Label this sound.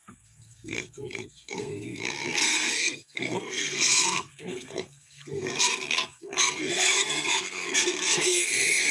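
pig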